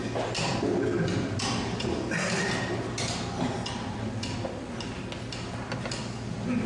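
Scattered light clicks and taps at irregular intervals, about one or two a second, over a faint murmur of voices.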